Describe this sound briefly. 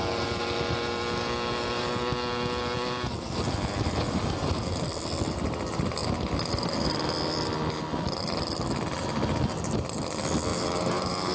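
Yamaha RX-King two-stroke motorcycle engine under way.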